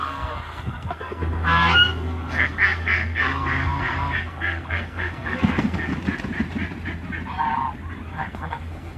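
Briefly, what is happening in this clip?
Toulouse geese honking over one another in a flock, many short repeated calls.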